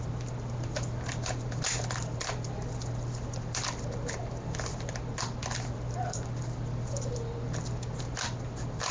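Hard plastic pieces of a puzzle cube clicking and clacking irregularly as it is turned and pieces are fitted by hand, with a few sharper snaps, over a steady low hum.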